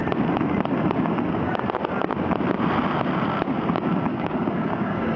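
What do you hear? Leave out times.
Fireworks display finale: a dense, unbroken barrage of aerial shells bursting and crackling, many detonations overlapping.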